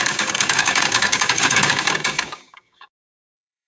Sound effects > Other mechanisms, engines, machines
Pull Chain-10
chain, gears, loadingdoor, machinery, mechanical